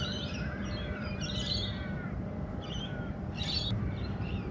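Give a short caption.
Several birds chirping and calling, short rising and falling calls overlapping in clusters, over a steady low background rumble.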